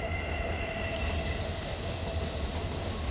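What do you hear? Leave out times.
E657-series electric limited express train running past.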